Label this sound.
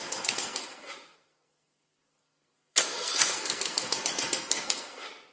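lawn mower engine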